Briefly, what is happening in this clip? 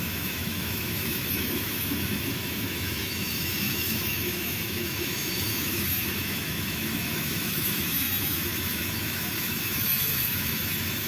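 Freight train of covered hopper cars rolling past, a steady rumble and rattle of steel wheels on the rails.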